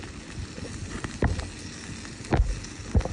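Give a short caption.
Wood-and-charcoal campfire crackling.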